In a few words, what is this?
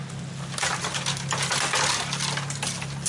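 chopping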